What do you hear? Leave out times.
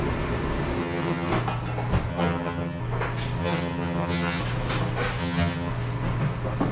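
Commercial conveyor dish machine running steadily, with plates, pans and dish racks clattering and knocking at the dish station.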